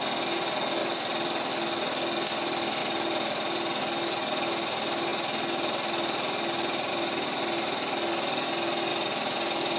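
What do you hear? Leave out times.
Cine film projector running, its film-advance mechanism making a steady mechanical chatter with an even rhythm, and a few light clicks.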